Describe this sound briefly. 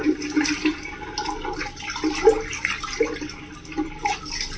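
Water running from a tap into a sink, with irregular splashes as shaving lather is rinsed off the face.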